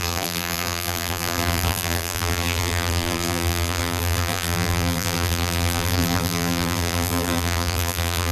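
Floured tilapia pieces deep-frying in a large pot of hot oil: a steady bubbling sizzle with scattered small crackles.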